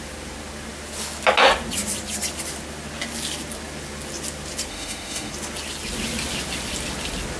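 A small glass bowl clinks sharply once against the countertop about one and a half seconds in, followed by faint soft rubbing and light clicks of oiled hands.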